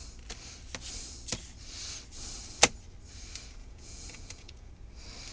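A pry tool scraping along the seam of a Lenovo IdeaPad 3 laptop's bottom cover in short strokes, with sharp clicks as it catches on the edge, the loudest about two and a half seconds in.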